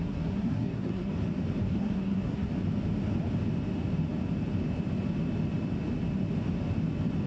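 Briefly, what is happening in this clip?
Steady in-flight cabin noise of a Boeing 707-329C, heard from inside the cabin: a constant low rush of airflow and its Pratt & Whitney JT3D-7D turbofan engines running, with a faint steady high whine.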